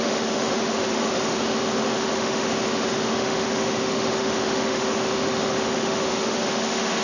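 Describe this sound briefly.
MEP-002A 5 kW military generator's diesel engine running steadily under load as the electrical load on it is raised.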